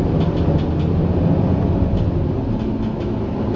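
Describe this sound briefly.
A train running on rails, heard as a steady rumble.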